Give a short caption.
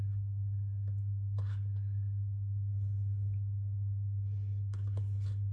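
Baking margarine being scraped off a knife into a stainless-steel Thermomix bowl: scattered light scrapes and soft knocks.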